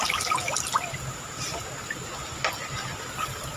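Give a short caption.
Water splashing and dripping off a square lift net as it is hauled up out of a stream on a bamboo pole, with small splashes as a hand dip net scoops the catch.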